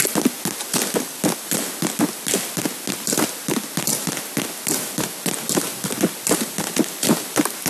Sound effects > Natural elements and explosions
Rhythmic Rain Drops on Vegetation
studio recording of water dripping onto leaves, imitating the sound of rain. Stereo file, can be split into 2 mono tracks for different rhythms. or just as is with the nice polyrhythm that I got here.